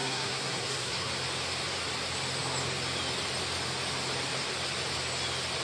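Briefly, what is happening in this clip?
Steady rush of flowing river water.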